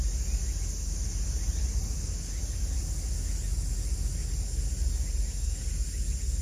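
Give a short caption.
Steady high chirring of crickets and other insects in the grass, over a constant low rumble.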